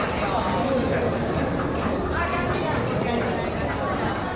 Nakamise-dori, Kawasaki Daishi
One of the ‘100 Soundscapes of Japan’ is the small street that leads to Kawasaki Daishi, a famous temple that travellers along the Tōkaidō would often take the time to visit. I happened to visit during a quieter day it seems, but the sweets being hand-made on either side of me still provided a unique listening experience as I approached the large temple. ‘Rat-tat-ratatat-rat-tat-ratatat...’